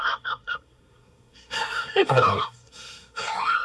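Domestic cat vocalising: a run of short chirping meows, another meow about halfway through, then a longer, wavering meow starting near the end.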